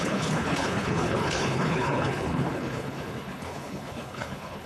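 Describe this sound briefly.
Steam tank locomotive passing at close range with its train.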